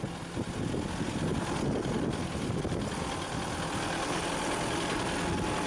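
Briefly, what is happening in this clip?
Four-wheel-drive vehicle driving on a rough unpaved mountain track: the engine running under a continuous uneven rumble and rattle from the vehicle jolting over the dirt and stones.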